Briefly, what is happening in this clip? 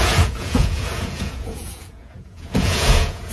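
Irregular rubbing and rustling from hands-on work on overhead wiring and fittings in a small cabin, with a few short sharp knocks scattered through.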